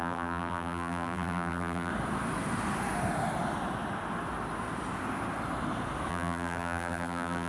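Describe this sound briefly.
Airbus A320 jet engines: a landed A320 rolling out on the runway gives a steady engine noise.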